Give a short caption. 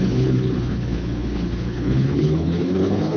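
2017 BMW S1000RR's inline-four engine, breathing through an Akrapovic exhaust, running under load on a chassis dyno.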